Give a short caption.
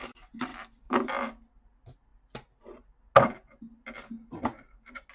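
Tarot cards being scooped up and gathered off a wooden tabletop: an irregular run of short sliding, scraping and tapping sounds.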